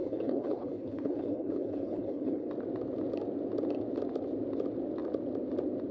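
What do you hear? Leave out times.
Steady drone of a car's engine and tyres heard from inside the cabin while driving at road speed, with small clicks and rattles throughout.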